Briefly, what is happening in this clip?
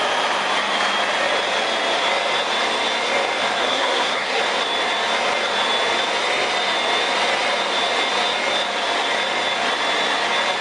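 Electric rotary polisher with a foam pad starting up and running at a steady speed, buffing cutting compound into a car's paintwork to polish out fine scratches around a repaired spot. A steady motor whine with a high tone running through it.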